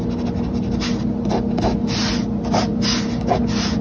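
Pen scratching across sketchbook paper in quick, repeated short strokes as thick lines are darkened in. A faint steady hum lies underneath.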